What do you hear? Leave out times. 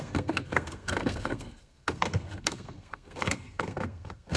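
Hard plastic clicking, knocking and rattling as the Renault Twingo's centre dash panel around the air vents and hazard switch is pried with a plastic trim tool and pulled free of its clips. The sound comes in bursts of sharp clicks and knocks with short quiet pauses between them.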